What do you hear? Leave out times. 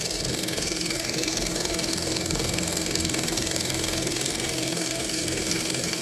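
Steady machine-like hum: several held low tones over an even hiss, unchanging throughout.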